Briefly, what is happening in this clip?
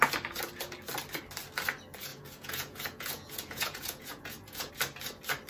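A tarot deck being shuffled by hand.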